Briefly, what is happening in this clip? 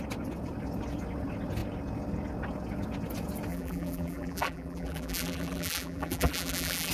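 Steady low hum from the kitchen.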